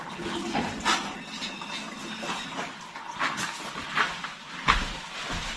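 Scattered light clicks and knocks of things being handled, with a sharper clatter near the end as a plate is taken out of a plastic bag.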